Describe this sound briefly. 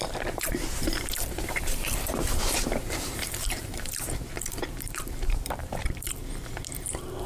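Close-miked biting and chewing of a crunchy hard-shell corn taco.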